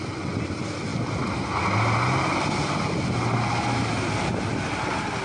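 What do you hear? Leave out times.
Ural 6x6 army truck's engine running under load as it wades through deep water, with water churning and splashing around it and wind on the microphone.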